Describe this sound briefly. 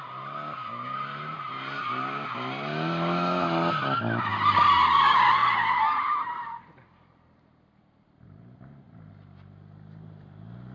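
Nissan S14 drifting: the engine revs hard, its pitch swinging up and down again and again, over a steady high tyre squeal.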